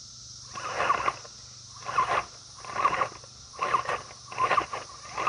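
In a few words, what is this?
RC car motor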